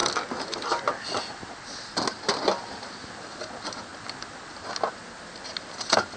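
Plastic drink cups and bottles dropped and pushed into a plastic trash can, making a series of short clatters and knocks, the loudest right at the start.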